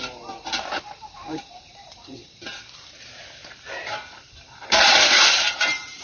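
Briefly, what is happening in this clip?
Steel shovel blade scraping into and scooping crushed gravel, four gritty scrapes.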